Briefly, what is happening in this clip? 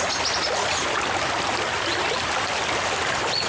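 Shallow river running over rocks: a steady, even rush of flowing water. A few short, high chirps sound now and then above it.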